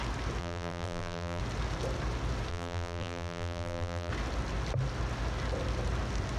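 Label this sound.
rain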